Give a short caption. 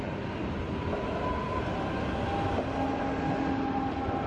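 Long PKP Intercity passenger train of coaches passing close by, a steady loud rumble of wheels on rail.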